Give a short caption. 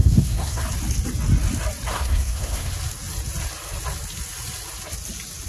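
Garden-hose spray gun jetting water onto a motorbike's front wheel and the wet driveway: a steady hiss of spray.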